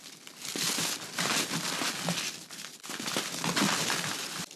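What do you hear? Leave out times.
Gritty gray reformed gym chalk, mixed with black sand, crushed and crumbled by hand. The chalk gives a run of gritty crunches one after another, with dust and grains sifting down between them.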